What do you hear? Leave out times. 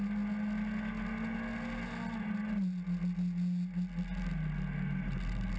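Peugeot 205 F2000 hill-climb car's engine heard from inside the cabin, driven hard.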